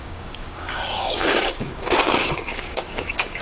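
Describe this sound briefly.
Close-up eating sounds.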